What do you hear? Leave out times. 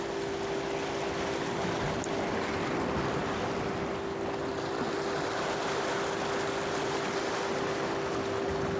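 Wind and water noise on the microphone.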